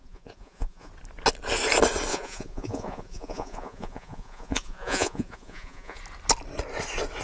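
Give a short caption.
Close-miked mouth sounds of a man eating braised pig's trotters and rice by hand: wet chewing with scattered clicks and smacks.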